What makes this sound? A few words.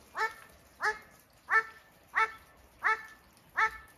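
animal call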